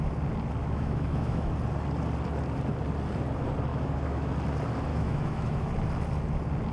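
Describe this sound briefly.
Outboard boat engines running in a steady low hum, with wind buffeting the microphone and the wash of choppy water.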